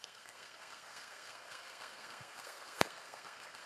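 Audience applauding, with a single sharp click about three seconds in.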